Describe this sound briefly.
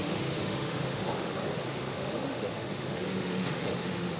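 Steady low rumble of background noise.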